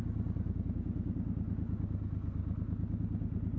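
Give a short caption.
Triumph Scrambler 1200 XC's 1200 cc parallel-twin engine running in stop-and-go city traffic, heard from the rider's seat.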